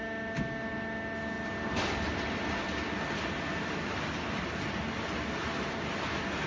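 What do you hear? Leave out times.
Fully automatic horizontal hydraulic baling press running: a steady machine hum with several held tones.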